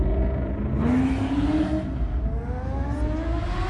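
A car accelerating hard, its engine note climbing, breaking off about two seconds in as it shifts, then climbing again through the next gear.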